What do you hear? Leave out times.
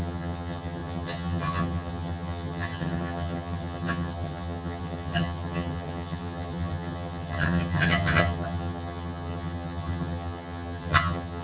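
Metal ladle stirring food in a wok, scraping and clinking irregularly against the pan, over a steady low hum.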